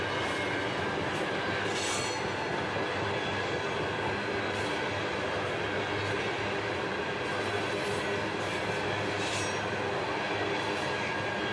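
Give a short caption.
Freight train's cars rolling along the rails with a steady rumbling noise, with a few brief high-pitched squeals from the wheels.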